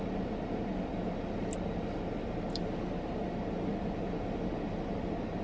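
Steady low rumble inside the cabin of a parked car that is left running, with two faint short clicks about one and a half and two and a half seconds in.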